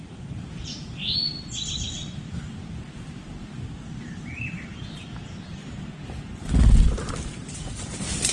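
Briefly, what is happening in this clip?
Songbirds chirping and calling in short, sweeping notes, off and on throughout.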